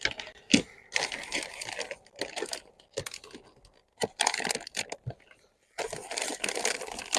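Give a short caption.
Rustling and crinkling of plastic food packaging, with light clicks and taps, as food is sorted into plastic storage containers.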